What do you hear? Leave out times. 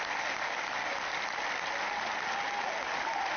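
A large stadium crowd of football supporters applauding as one dense, steady wall of clapping.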